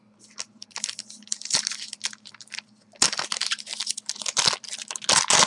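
Trading card pack wrappers being torn open and crumpled, with cards handled: irregular crinkling and rustling that thickens in the second half.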